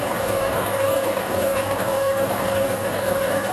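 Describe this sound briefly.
1995 Bridgeport V2XT CNC vertical machining center running under power: a steady mechanical hum with a constant mid-pitched whine over it.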